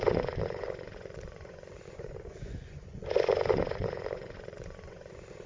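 A big cat's rough, pulsing growl-like calls: two loud ones about three and a half seconds apart, each lasting about a second, with quieter rumbling between them.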